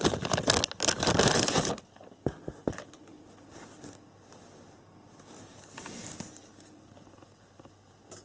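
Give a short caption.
Packaging handled during an unboxing: a cardboard box scraping and a plastic bag crinkling, with scattered knocks and clicks.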